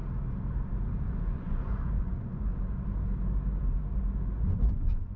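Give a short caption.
A car driving along a road: a steady low rumble of engine and road noise.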